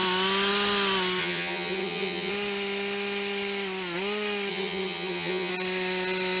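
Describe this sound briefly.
Cook's 3238 band sawmill running on its 35 hp gas engine while the blade cuts through a log. A steady engine hum sags in pitch briefly several times as the cut loads it, with a hiss of the blade in the wood over it.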